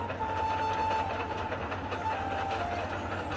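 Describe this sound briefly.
Truck-mounted rotary snow blower running steadily as it cuts through deep snow, its engine and spinning blower making a continuous heavy rumble. A held high tone rides on top and steps down in pitch a few times.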